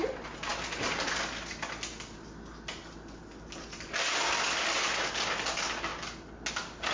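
Crinkly packaging bag of treats rustling and crackling as it is pulled from a drawer and handled, loudest in a dense burst about four seconds in, with a few short knocks near the end.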